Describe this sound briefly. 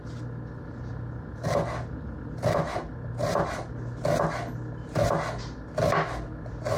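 Kitchen knife slicing a red onion on a wooden cutting board.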